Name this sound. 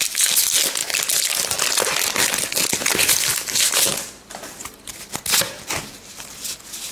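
foil wrapper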